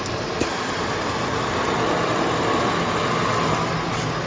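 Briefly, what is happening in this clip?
Ryko automatic car wash running, heard from inside the car.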